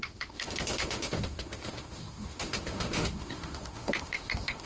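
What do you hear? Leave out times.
Pigeons moving about a loft.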